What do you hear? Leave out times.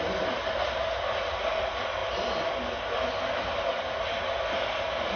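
Steady whirring background noise with a constant hum in the low-middle range, from a fan-like appliance running, with faint low voice-like sounds underneath.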